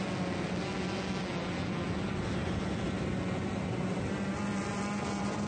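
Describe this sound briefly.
The fishing drone's propellers hum steadily over crashing surf.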